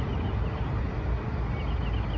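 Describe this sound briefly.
Outdoor ambience.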